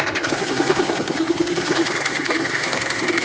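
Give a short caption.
Scroll saw with a thin, delicate blade running and cutting through a thin metal plate, a steady mechanical buzz.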